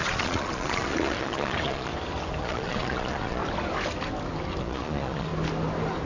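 Small waves lapping and washing over a pebble shore, with scattered small splashes and clicks. A faint low steady hum joins about four and a half seconds in.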